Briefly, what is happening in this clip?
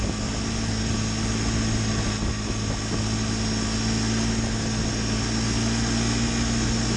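Snowmobile engine running steadily while riding along a snowy trail, a constant drone heard from the rider's seat.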